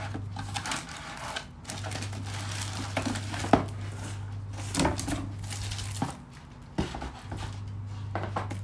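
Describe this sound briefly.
Unboxing handling sounds: a laptop power adapter and its small cardboard box knocked, rubbed and set down in the hands, with plastic wrap crinkling and scattered clicks and taps.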